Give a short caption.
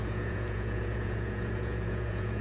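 Steady low hum.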